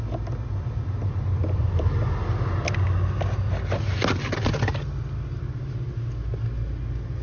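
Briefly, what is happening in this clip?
Scattered sharp clicks and knocks of a steel screwdriver working against the metal clutch pedal spring assembly as its pin is pushed out, over a steady low hum.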